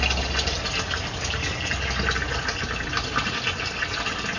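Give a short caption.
Water pouring steadily into the flood tray of an ebb-and-flow hydroponic system as it floods.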